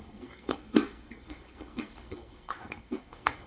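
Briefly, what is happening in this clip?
Close-up chewing and biting of crispy thin-crust deluxe pizza: wet mouth clicks and crackles of crust being chewed.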